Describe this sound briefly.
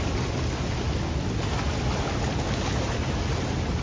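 River waterfall rushing steadily.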